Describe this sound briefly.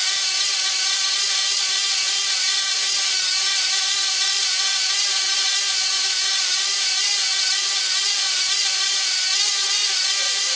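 Cox .010 Tee Dee two-stroke glow model engine running at full speed, about 27,500 rpm, with its tiny propeller: a steady, high-pitched whine that wavers slightly in pitch.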